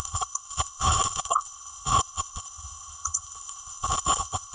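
Computer mouse clicks in near silence: a faint click about half a second in, another at about a second and a half, and a quick double click a little past three seconds.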